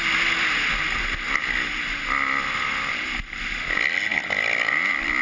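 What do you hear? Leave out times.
A 250-class motocross bike's engine heard from on board, revving up and down again and again as the rider accelerates and backs off between the bumps and turns, with wind rushing over the microphone.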